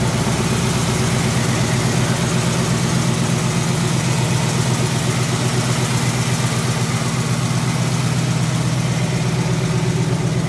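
Ford F100 pickup's V8 idling steadily with the hood up, an even low rumble that holds the same level throughout.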